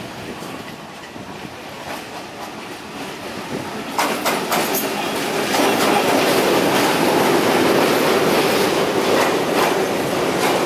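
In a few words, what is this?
train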